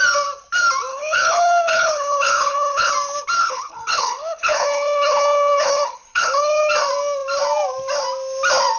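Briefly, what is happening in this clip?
A dog howling in long, wavering held notes.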